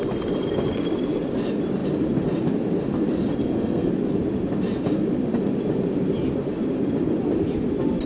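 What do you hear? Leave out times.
A train running, heard from an open carriage window behind a pair of Class 20 diesel locomotives: a steady rumble.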